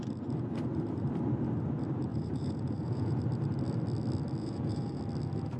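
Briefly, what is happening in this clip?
Steady road noise of a car being driven, a low drone of tyres and engine, with a few brief clicks.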